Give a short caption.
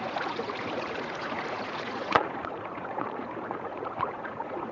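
A steady trickling, gurgling noise like running water, flecked with small irregular clicks.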